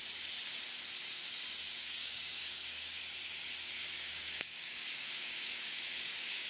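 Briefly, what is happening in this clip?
Steady high-pitched hiss of background recording noise.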